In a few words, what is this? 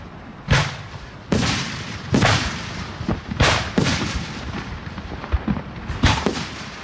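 fireworks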